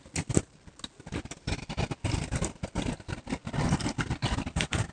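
Light rain pattering in scattered irregular taps, with a low rumble of wind and handling on the phone's microphone. One sharp click comes right at the start, and the taps thin out for about a second after it.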